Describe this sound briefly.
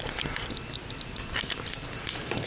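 Scattered clicks and knocks from the handheld camera and board being handled.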